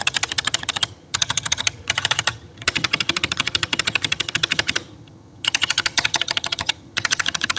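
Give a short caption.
Roccat Vulcan II Mini and Vulcan II Mini Air keyboards with Titan II optical switches and ABS keycaps, keys pressed in turn as short clusters of clicks.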